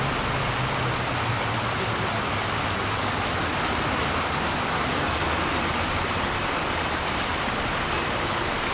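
Steady rush of water from a shallow city stream and its small fountain spouts, with a low hum of traffic underneath.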